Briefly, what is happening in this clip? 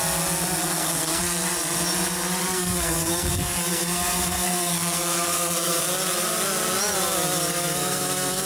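DJI Phantom 4 quadcopter's motors and propellers whining as it flies home and descends to land. The pitch wavers up and down with the motor speed.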